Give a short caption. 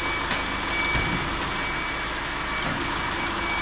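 A truck's hydraulic system runs steadily while a body panel is raised by remote control, with a warning beeper sounding in an even pulse.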